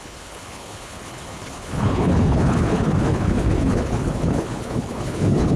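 Heavy rain falling, with thunder rumbling under it. The sound comes in loud about two seconds in, and the deep rolls swell twice.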